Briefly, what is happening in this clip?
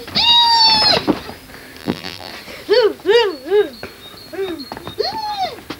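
Children's voices calling and shouting without clear words, in short rising-and-falling calls.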